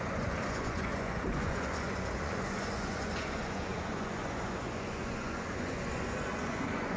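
Steady road traffic noise: an even hum of passing vehicles with no distinct events.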